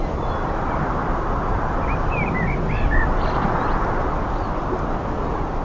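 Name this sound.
wind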